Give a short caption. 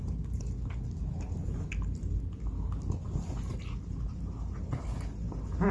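A cat eating smooth pâté wet cat food from a bowl: faint, repeated small chewing and lapping clicks.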